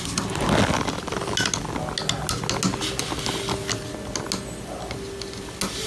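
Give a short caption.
Irregular sharp clicks and taps of a metal loom hook and rubber bands against the plastic pins of a Rainbow Loom as bands are hooked, pulled up and looped over the pins.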